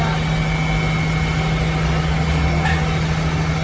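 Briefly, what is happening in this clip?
A steady low mechanical hum with a deep rumble beneath it, unchanging in pitch and level throughout.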